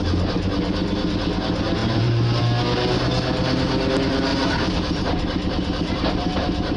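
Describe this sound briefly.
Iyo Railway Jonan Line streetcar running, heard from inside the car: steady motor and wheel noise.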